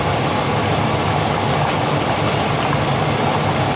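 A stainless-steel pot of pork, cabbage and carrot stew simmering on an electric stovetop, a steady bubbling.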